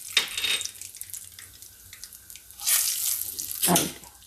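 Hot oil sizzling and crackling in a nonstick wok with mustard seeds, curry leaves and asafoetida in it, a tempering (vaghar) being cooked. It swells in short louder surges, the biggest around three to four seconds in, as a spatula stirs through it.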